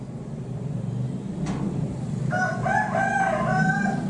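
A rooster crowing once, a call of about a second and a half starting about two and a half seconds in, over a low steady hum.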